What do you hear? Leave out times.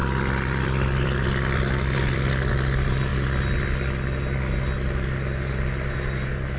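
Steady low drone of a boat engine running at an even pitch, slowly fading.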